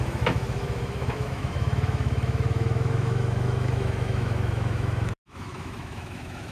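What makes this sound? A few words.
backhoe loader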